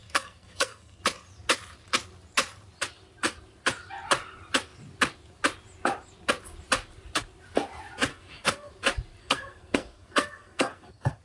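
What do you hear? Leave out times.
Pestle pounding walnut kernels in a carved wooden mortar.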